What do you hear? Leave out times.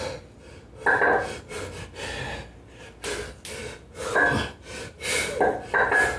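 A man breathing hard from a heavy dumbbell workout.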